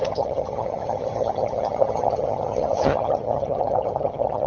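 Dry ice bubbling vigorously in a metal bowl of water, a steady dense fizzing and gurgling as the carbon dioxide sublimes, with one soft knock about three seconds in.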